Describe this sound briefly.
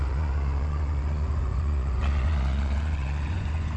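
Tractor engines running steadily, a deep even hum.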